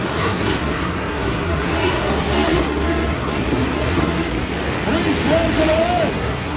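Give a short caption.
Several motocross bikes racing on an indoor dirt track: a continuous loud wash of engine noise, with short rising and falling revs as riders accelerate and back off.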